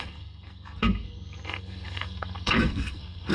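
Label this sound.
truck wheel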